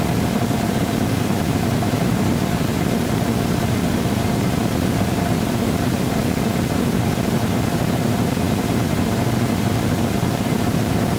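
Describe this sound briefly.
Full-scale 3D-printed rotating detonation rocket engine combustor firing steadily: a loud, unbroken rush of noise with a thin steady tone running through it.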